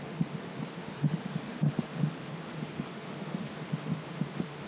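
Footsteps of a hiker walking a rocky trail: low, dull thumps, about two a second and uneven in strength.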